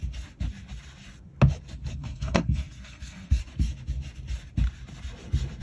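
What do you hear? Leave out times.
Large makeup brush rubbing ink onto paper card in quick, irregular strokes, with a couple of brief pauses.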